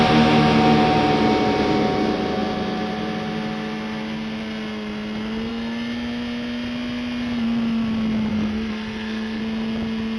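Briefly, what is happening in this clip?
2004 Yamaha R1's inline-four engine heard onboard.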